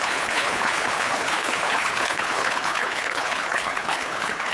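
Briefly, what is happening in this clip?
Audience applauding, a long round of clapping that gradually thins out.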